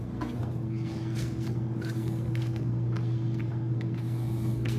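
Air fryer running with a steady motor-and-fan hum, and a second steady tone joining in about a second in. A few light clicks and knocks of handling sound over it.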